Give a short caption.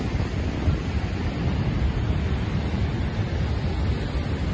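Ocean surf breaking on the beach, a steady rushing noise, mixed with wind buffeting the phone's microphone in a few low gusts.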